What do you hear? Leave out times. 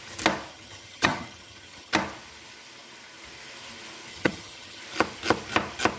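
Kitchen knife slicing an onion into half-rings on a wooden cutting board.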